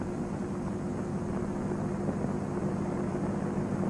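Steady hum with an even hiss throughout, the background noise of an old film soundtrack; no other sound stands out.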